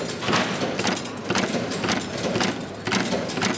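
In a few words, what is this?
crimping machine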